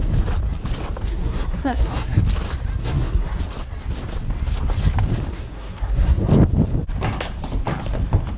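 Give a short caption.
Hoofbeats of a horse moving at speed over soft, wet turf, heard from the saddle, with wind rumbling on the microphone.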